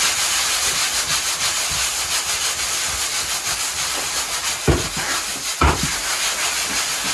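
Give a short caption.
Hands pressing and rubbing balls of bread dough on a floured wooden board, a steady rubbing hiss with a few sharp knocks of hands and dough on the wood.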